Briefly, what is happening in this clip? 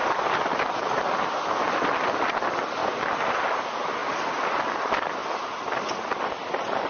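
Steady rushing noise of fast inline skating at about 37 km/h: wind buffeting the camera microphone over the roll of the skate wheels on asphalt.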